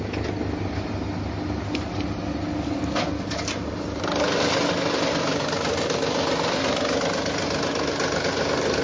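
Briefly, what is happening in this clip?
Tractor engine running steadily, driving a wood chipper.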